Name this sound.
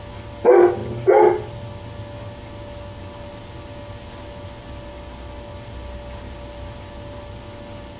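dog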